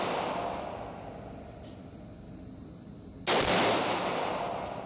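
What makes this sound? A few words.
rifle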